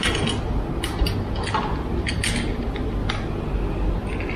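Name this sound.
cordless drill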